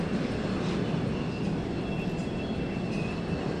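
F-5N Tiger II jet fighters taxiing past on the ground, their twin J85 turbojets making a steady loud rumble with a thin high whine coming in about halfway.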